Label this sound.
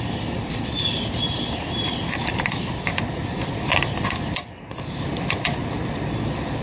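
tools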